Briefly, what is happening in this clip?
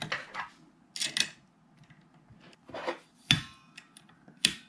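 Steel fixture parts, a locking clamp and a stone block being handled and fitted together: irregular clicks, clinks and knocks of hard parts against each other, with a few sharper clunks.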